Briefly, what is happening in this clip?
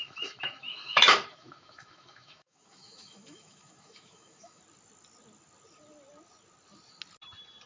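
Wood fire crackling under a pan of simmering fish.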